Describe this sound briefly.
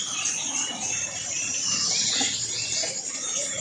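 Garden ambience of insects calling in a steady high drone.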